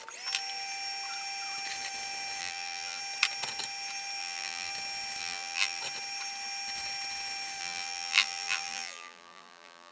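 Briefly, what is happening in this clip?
Stick welding on a steel CV axle shaft.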